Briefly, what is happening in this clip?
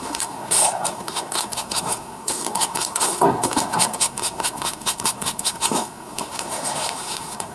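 Small ink applicator dabbing and rubbing on die-cut cardstock roses: a quick, irregular run of light scratchy taps and paper rustles.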